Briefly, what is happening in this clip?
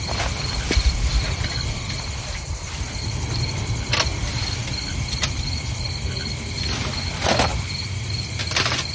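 Crickets chirping steadily in an even, pulsed trill, with scattered clicks, knocks and rustles of a bag being handled over a metal grill box close by.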